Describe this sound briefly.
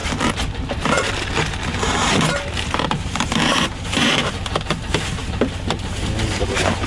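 Close rustling of clothing with scattered clicks and clinks of metal pots and tableware as people eat, over a steady low hum.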